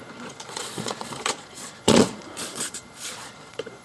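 A long cardboard rifle box being opened by hand: light rustling and scraping of the lid and packing, with one sharp knock about two seconds in.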